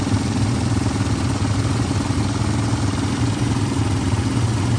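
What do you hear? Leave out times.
ATV engines idling, a steady low drone.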